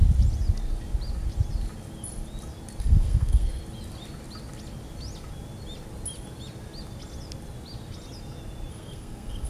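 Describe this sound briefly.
Small birds chirping in short, scattered calls throughout.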